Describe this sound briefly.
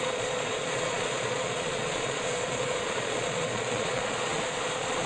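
Vacuum cleaner switched on and running steadily with a constant whine as its hose nozzle sucks debris out of an open wall outlet box.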